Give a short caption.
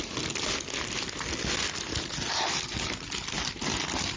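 A plastic mailer bag and its clear plastic wrapping are torn open and crinkled by hand, with loud rustling and tearing.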